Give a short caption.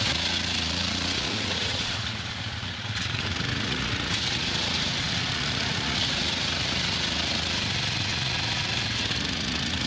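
ATV engine revving in surges and easing back as the quad, stuck in riverbed mud and water, tries to drive itself out.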